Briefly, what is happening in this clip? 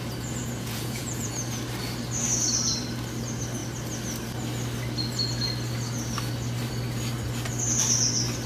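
Recorded winter birdsong.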